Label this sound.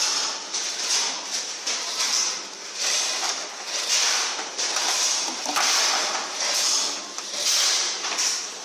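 metal knocking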